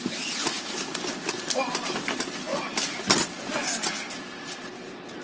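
Scattered knocks and thuds from people wrestling on a mattress, with faint voices in the background.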